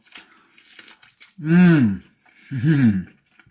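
A man humming two drawn-out "mmm" sounds with his mouth full of barbecue ribs, each rising then falling in pitch, the sound of someone enjoying the food. Faint wet chewing and small mouth clicks come between them.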